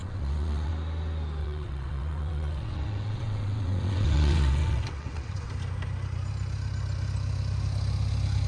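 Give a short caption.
Large sport-touring motorcycle engine revving up and down through tight turns.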